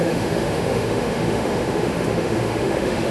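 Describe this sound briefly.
Steady low background hum and rumble, unchanging throughout.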